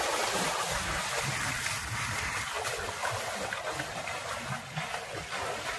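River water rushing and splashing close to the microphone: a loud, steady hiss that starts abruptly and eases slightly near the end.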